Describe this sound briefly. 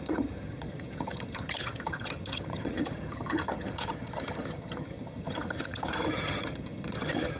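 Plastic parts of a Transformers Voyager-class Fallen action figure clicking and snapping as it is handled and transformed: irregular small clicks of joints, panels and pegs being moved into place.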